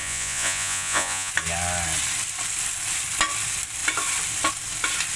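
Ginger strips and chopped onion sizzling in hot oil in a stainless steel pan, stirred with a metal spatula that scrapes and taps against the pan several times.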